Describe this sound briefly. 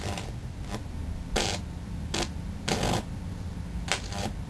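High-voltage arcs from a 1000 W microwave oven transformer, current-limited by a series microwave capacitor, burning across a circuit board: irregular crackling bursts over a steady mains transformer hum.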